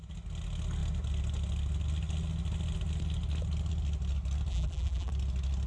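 Chevrolet Corvette C6 Z06's 7.0-litre LS7 V8 running steadily at idle through aftermarket long-tube headers, an off-road X-pipe and the stock exhaust with its baffles in place. It is a loud, deep exhaust note that fades in at the start.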